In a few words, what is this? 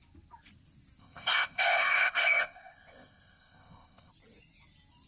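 rooster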